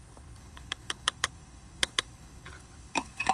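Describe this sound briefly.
Small plastic coffee canister tapped against a metal pot to knock out the last ground coffee: a run of about ten sharp clicks and light knocks.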